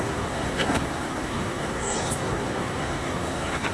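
A thin wire being pulled through the metal arm of a miter saw, giving a few light clicks and ticks about a second in, faintly around two seconds, and a quick cluster near the end, over a steady soft hiss.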